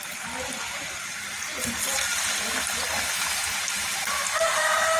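Sweet potato pieces deep-frying in hot oil in a wok: a soft, steady sizzle with scattered small crackles. A faint drawn-out call is heard near the end.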